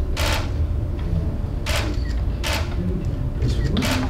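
Camera shutters firing: three short bursts of clicks spread across a few seconds, with another starting right at the end.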